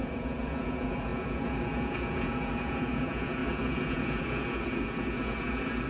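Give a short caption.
Passenger train cars rolling past at speed, a steady loud rumble of wheels on rail.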